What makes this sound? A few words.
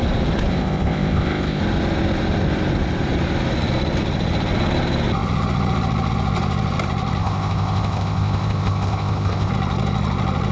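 motorcycle engine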